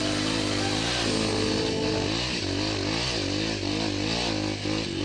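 Dirt bike engine riding a rough trail, its revs rising and falling over and over as the throttle is worked.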